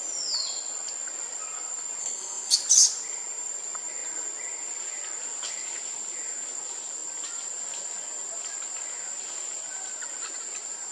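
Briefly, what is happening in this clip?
Steady high-pitched insect drone with scattered bird chirps and whistles.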